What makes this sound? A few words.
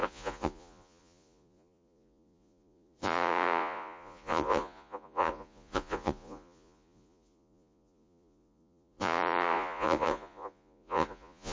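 rifle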